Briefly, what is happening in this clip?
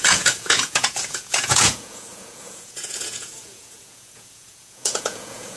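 Hands handling plastic surprise eggs and a toy in a clear plastic bag: scattered clicks and knocks of hard plastic, with crinkling of the plastic wrapper.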